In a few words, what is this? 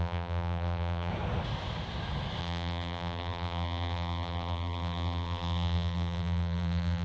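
jet engine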